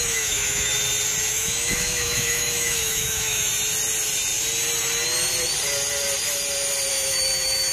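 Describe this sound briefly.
Handheld angle grinder running steadily, its disc cutting along the edge of a cement-filled loster mould to free the cast block.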